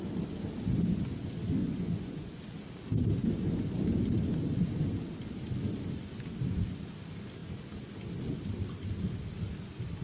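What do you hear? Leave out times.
Thunderstorm with rolling thunder over steady rain. Low rumbles swell and fade throughout.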